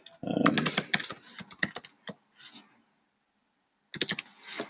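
Typing on a computer keyboard: a quick run of keystrokes in the first two seconds, then a pause and a few more keystrokes near the end.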